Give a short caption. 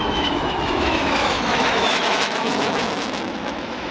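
EA-18G Growler's twin General Electric F414 turbofan engines in a loud jet roar as it makes a close pass.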